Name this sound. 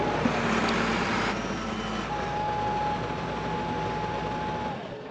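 excavator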